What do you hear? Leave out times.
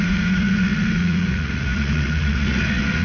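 Snowmobile engine running hard through deep powder snow, holding steady high revs.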